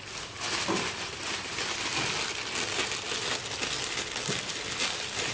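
Thin plastic bag crinkling and rustling while a handful of fresh red chillies is pulled out of it.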